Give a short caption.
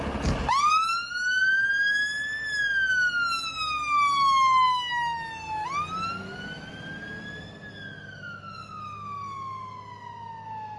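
Fire engine (water tender) idling.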